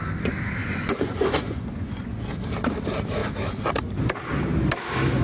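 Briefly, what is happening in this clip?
Knife chopping on a wooden board.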